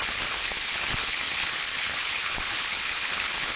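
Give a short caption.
Onion sauce sizzling steadily as it is ladled over a ribeye steak on a very hot sizzling plate, boiling and steaming on the metal.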